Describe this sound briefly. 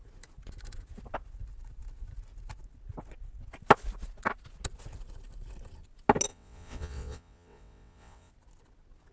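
Irregular metallic clicks, clinks and light knocks of hand tools and engine parts as the cylinder-head nuts of a small pit-bike engine are undone and the head and cylinder are worked off the studs.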